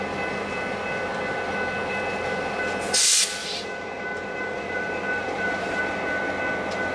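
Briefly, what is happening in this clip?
Diesel locomotive VTR 208 leading a passenger train slowly toward and past.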